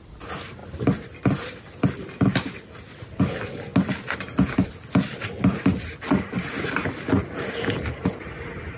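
A hand kneading and squishing a mashed potato and egg mixture in a stainless steel bowl: soft, short strokes about twice a second, starting about half a second in.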